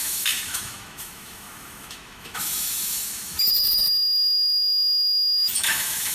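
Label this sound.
plastic welding machine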